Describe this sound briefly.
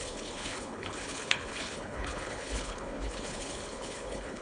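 Hands squeezing and kneading raw minced chicken filling in a plastic bowl: a steady, soft wet squishing.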